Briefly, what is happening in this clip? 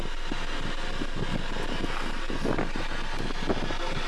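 Wind buffeting the microphone: irregular low rumbling gusts over a steady low hum.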